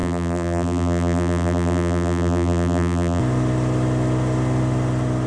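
A steady low drone with a constant pitch, fading out near the end.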